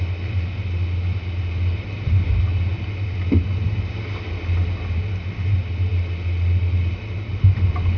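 Twin outboard motors running steadily with the boat under way, a continuous low drone with the rush of the wake and wind on the microphone.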